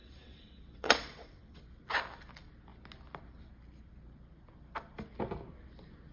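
Plastic Lego pieces being handled, making short sharp clicks and knocks. The loudest comes about half a second in, another follows a second later, and a quick run of three or four comes near the end.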